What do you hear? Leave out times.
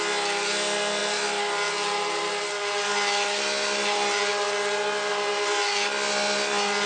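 Petrol backpack brush cutter running steadily as it mows through reeds.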